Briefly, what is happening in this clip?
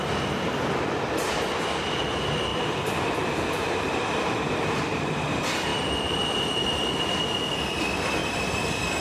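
New York City subway train pulling into an underground station.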